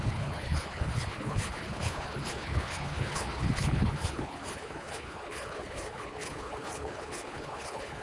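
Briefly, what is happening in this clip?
Pointed metal tool scratching patterns into the lacquer of a turned wooden piece.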